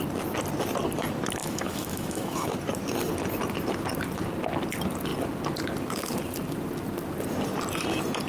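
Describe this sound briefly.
Close-miked eating: chewing and crunching of fried fish and rice eaten by hand, with many sharp, irregular crunches throughout.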